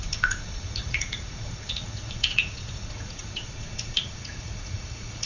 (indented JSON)
{
  "title": "Unnamed Road, Malton, UK - pulling the bath plug ...",
  "date": "2020-11-20 18:05:00",
  "description": "pulling the bath plug ... olympus ls 14 integral mics ... on a tripod ...",
  "latitude": "54.12",
  "longitude": "-0.54",
  "altitude": "76",
  "timezone": "Europe/London"
}